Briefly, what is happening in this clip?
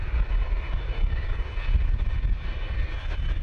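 Airbus A330-300 airliner's General Electric CF6-80E1 turbofans passing low overhead on landing approach, their whine falling in pitch as it goes by. After touchdown the engine noise swells again with rising tones, as reverse thrust spools up while the jet rolls out.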